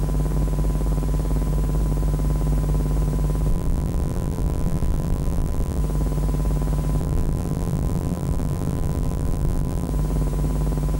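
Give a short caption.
Steady low hum with a thin, constant high-pitched tone over it and a faint hiss.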